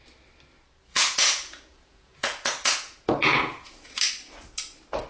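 A series of sharp knocks and clacks from hand tools being handled and set down on a hard tabletop during disassembly of an airsoft rifle. The loudest pair comes about a second in, followed by several more scattered knocks.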